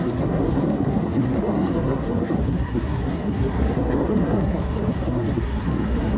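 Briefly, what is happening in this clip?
CSX GE CW44AH diesel-electric locomotive running with a loud, steady rumble.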